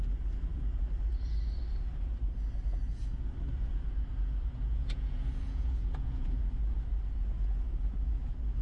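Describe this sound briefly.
Toyota Land Cruiser 70 Series driving slowly down a wet dirt track, heard from inside the cabin: a steady low engine and tyre rumble with a few light clicks and knocks.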